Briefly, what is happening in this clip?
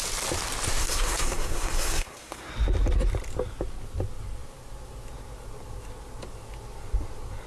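Footsteps crunching over dry, rocky ground.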